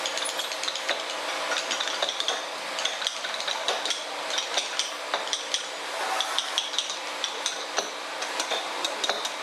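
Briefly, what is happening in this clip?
Small hand carving chisel cutting and scraping into a wooden blank held in a vise: a dense run of small scratchy clicks over a steady hiss.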